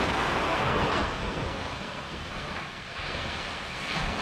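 Surf washing onto a sandy beach, louder in the first second and then easing off, with wind rumbling on the microphone.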